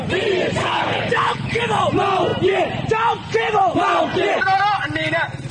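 A crowd of protesters shouting slogans together, a fast string of short chanted syllables.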